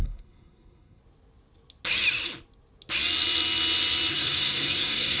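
Bosch IXO 7 cordless electric screwdriver's motor and gearbox running under the trigger: a short burst about one and a half seconds in, then a steady whine from about two and a half seconds in.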